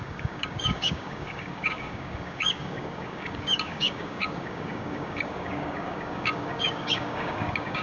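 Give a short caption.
Scattered light metal clicks and taps as a screwdriver works around the floating seal ring seated in an excavator final drive housing.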